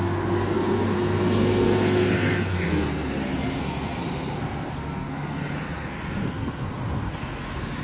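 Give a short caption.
A car drives past on the road.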